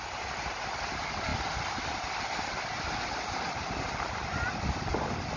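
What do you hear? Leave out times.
Mediterranean surf breaking and washing up a sandy beach: a steady hiss of waves, with wind rumbling on the microphone.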